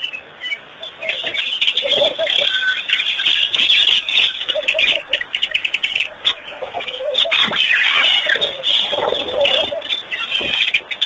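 Waterhole ambience: small birds chirping and twittering over many short clicks and taps, with lower-pitched calls now and then, most around the middle and near the end.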